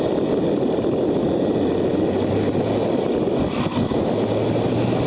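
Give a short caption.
Motorcycle riding at speed: steady wind rush over the camera microphone with the engine's drone underneath, its pitch shifting a little now and then.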